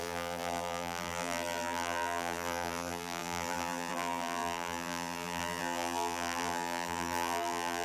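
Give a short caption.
OS GT22 single-cylinder two-stroke gasoline engine of an RC aerobatic plane running, its pitch rising and falling with the throttle through the manoeuvres.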